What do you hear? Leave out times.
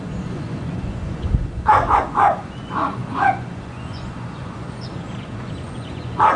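A dog barking in short, sharp barks, in two bouts.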